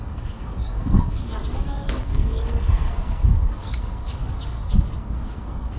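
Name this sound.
bird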